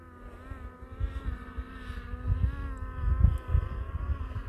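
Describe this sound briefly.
Multirotor camera drone's propellers whining, a stack of tones that wavers up and down as the drone manoeuvres.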